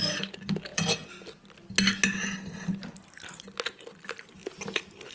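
Metal knife and fork scraping and clinking against a ceramic plate as food is cut and gathered, in an irregular run of sharp clicks and short scrapes.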